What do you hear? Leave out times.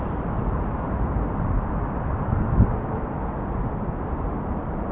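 Steady outdoor city ambience.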